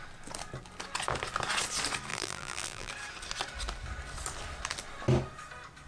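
Paper banknotes and a clear plastic zip pocket in a ring-binder cash wallet crinkling and rustling as bills are tucked in and pressed flat, with scattered small clicks and one louder thump about five seconds in.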